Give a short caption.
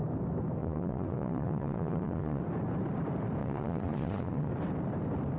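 Motorcycle engine running steadily at road speed, mixed with wind and road noise.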